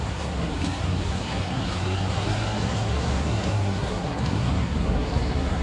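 Wind buffeting the microphone outdoors: a steady low rumble with an even rush of noise above it, and a few faint light ticks.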